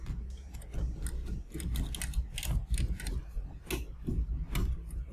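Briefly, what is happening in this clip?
Plastic wire-harness plugs being unplugged inside a Mitsubishi DLP TV: irregular clicks and rattles of connectors, wires and the metal chassis being handled.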